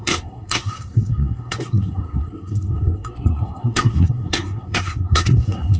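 Spoon and fork clicking and scraping against a plate in irregular sharp clicks, some in quick clusters, with close-up chewing sounds between.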